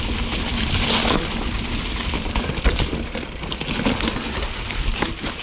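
Mountain bike rolling over a dirt trail: tyre noise over ground, twigs and roots with scattered clicks and knocks from the bike, over a low rumble.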